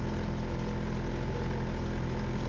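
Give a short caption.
Boat engine running steadily under way.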